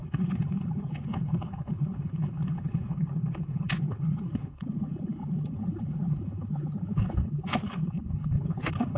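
Hand tools clicking and knocking on the van's bare metal floor pan as a screwdriver is worked under the dash, with a few sharp knocks, most in the second half. Under them runs a steady low rumble.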